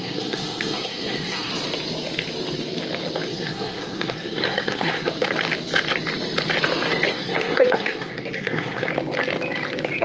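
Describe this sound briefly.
Soaked bar of Lervia milk soap squeezed and kneaded by hand in foamy water: a steady run of wet squelches and small clicks from the soft soap and lather, with one louder squelch late on.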